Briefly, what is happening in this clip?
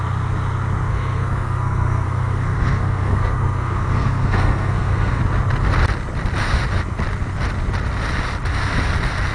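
Steady low rumble of a slow-moving car's engine and tyres on asphalt.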